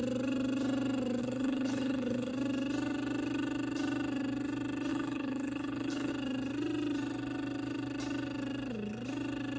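A woman humming one long sustained note with closed lips, holding the pitch steady, with a brief dip and rise in pitch near the end, over a steady low background hum.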